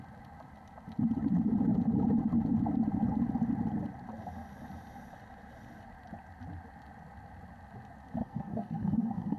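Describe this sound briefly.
Scuba breathing heard underwater through a regulator.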